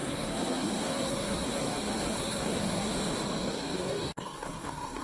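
SOTO Windmaster gas canister stove burning at full output under a pot of water, a steady hiss, running on a brand-new canister. About four seconds in it cuts to a quieter hiss with faint light ticks.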